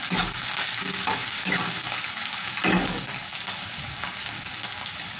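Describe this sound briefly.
Chopped onion, garlic and green chillies sizzling steadily in hot oil in a kadhai while being fried until lightly browned. A flat spatula scrapes and knocks against the pan in irregular strokes as the mix is stirred.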